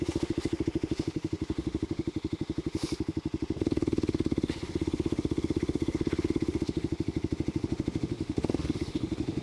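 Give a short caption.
Kawasaki KLX250 dual-sport motorcycle's single-cylinder engine running at low trail speed, the throttle opening and easing off several times. Scattered clicks and knocks come from the bike working over a rutted, muddy trail.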